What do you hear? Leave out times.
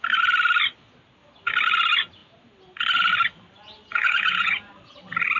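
Civet calling over and over.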